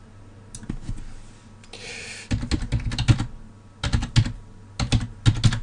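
Computer keyboard being typed on: a few scattered keystrokes, then quick runs of key clicks from about two seconds in, as a name is typed into the software.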